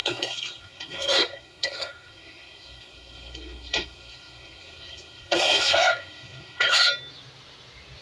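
Dishes being handled: a few short faint clinks and scrapes, with a sharp click about four seconds in and the longest scrape, ringing a little, about a second and a half later.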